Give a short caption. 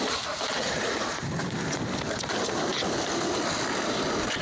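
Skateboard wheels rolling loudly over rough asphalt, with occasional sharp clacks of the board's tail popping and landing.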